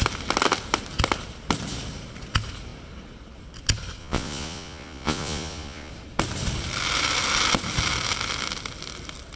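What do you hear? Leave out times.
Aerial fireworks going off one after another: a steady run of bangs from bursting shells, with crackling between them.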